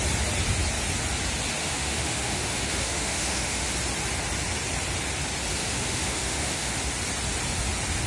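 Steady rushing noise of wind and small waves washing onto a beach, with wind buffeting the microphone in low rumbles about half a second to half a second in.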